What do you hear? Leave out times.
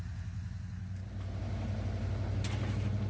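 1985 Ford Bronco's engine running steadily while driving off road.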